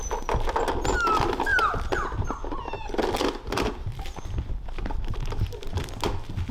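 Weimaraner puppies playing: a busy scatter of paw scrabbling, knocks and thumps, with a few short, high, falling squeals from the puppies between about one and two seconds in.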